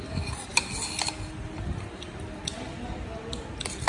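Metal spoon clinking against a ceramic plate of rice: several short sharp clinks, a cluster about a second in and a couple more near the end, over a low rumble.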